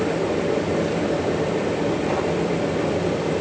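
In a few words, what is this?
machine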